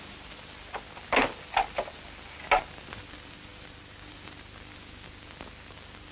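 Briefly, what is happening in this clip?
Steady hiss of an old optical film soundtrack.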